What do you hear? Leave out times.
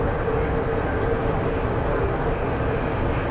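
Steady running noise inside the cabin of a RapidX (Namo Bharat) regional rapid-transit train travelling at about 135–140 km/h, with a faint steady hum running through it.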